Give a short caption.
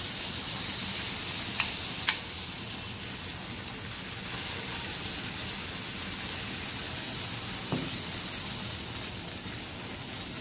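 Thin rava dosa batter sizzling on a hot tawa, a steady hiss that swells each time more batter is poured on from above. This batter hitting a hot griddle is what forms the dosa's lacy holes.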